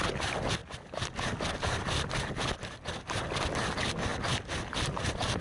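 Loud, irregular rumbling and crackling noise on a small action camera's microphone while a kayak is paddled, typical of wind buffeting the mic mixed with handling and paddle noise. It starts abruptly.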